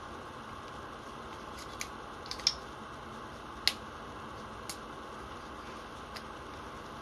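A handful of small, sharp clicks at uneven intervals, the loudest about two and a half and three and a half seconds in, as gloved hands handle a Tokyo Marui SAA .45 model revolver. A faint steady hiss lies underneath.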